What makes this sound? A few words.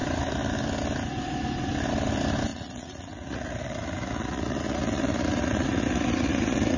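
milling machine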